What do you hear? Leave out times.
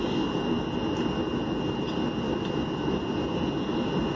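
Airliner cabin noise while taxiing: a steady rumble of the engines and rolling wheels heard through the fuselage, with a few light clicks or rattles.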